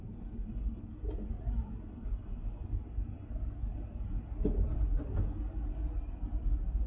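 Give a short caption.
Car driving at road speed: a steady low rumble of road and wind noise.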